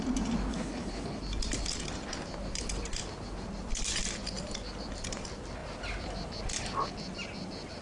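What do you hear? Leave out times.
A rock climber's gear clinking and jangling in irregular sharp clicks: carabiners and quickdraws on his harness and rope, with scrapes of hands and shoes on the rock. A faint steady high whine runs underneath.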